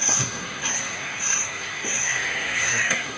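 Butcher's knife scraping and slicing through the fat and hide on a cow's head, over steady street-traffic noise, with a short high chirp repeating about twice a second.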